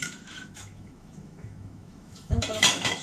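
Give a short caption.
Dishes and metal spoons clinking and clattering in a stainless steel sink as they are washed by hand: a few light clinks.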